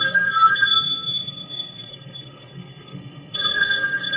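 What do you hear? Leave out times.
Telephone bell ringing in the usual on-off cadence.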